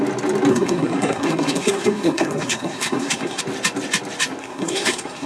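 Rinse water pouring out of an upturned mason jar through a plastic strainer lid into a stainless steel sink, thinning to scattered drips and clicks over the last few seconds. A steady low hum runs underneath.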